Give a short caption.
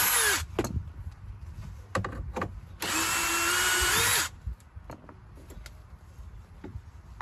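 Cordless drill driving a 7 mm socket to back out screws, in short bursts.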